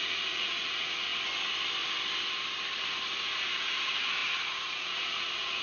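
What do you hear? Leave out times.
Sawmill band saw cutting lengthwise through a rubberwood log: a steady hiss of the blade through the wood over the machine's even hum.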